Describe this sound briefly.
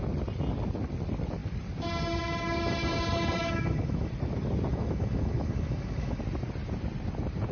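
Steady rushing noise of floodwater flowing down a street, with wind on the microphone.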